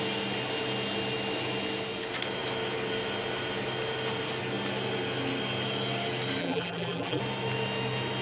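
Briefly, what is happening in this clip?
A 3D printer running.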